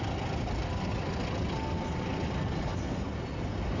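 Passenger train coaches rolling past on curved track: a steady rumble of steel wheels on the rails, with a faint thin squeal about halfway through.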